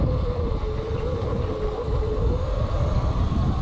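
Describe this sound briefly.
Electric dirt bike on the move over a rough trail.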